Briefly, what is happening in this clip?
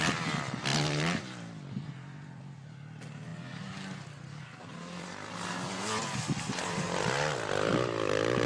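Motocross bike engine revving up and down as it rides the track.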